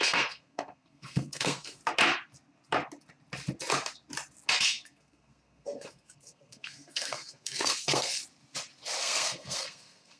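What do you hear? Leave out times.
Trading-card packs and cards being opened and handled: a run of short crinkles, clicks and taps.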